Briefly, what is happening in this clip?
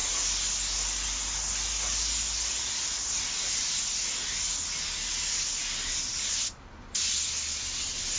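Paint spray gun hissing steadily while spraying clear coat.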